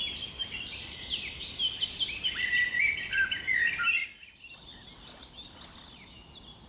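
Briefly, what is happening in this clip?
Songbirds chirping and calling.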